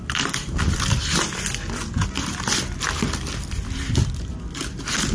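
Cardboard shipping box and its packing tape being cut with scissors and ripped open by hand: a run of irregular crinkling, crackling and tearing noises.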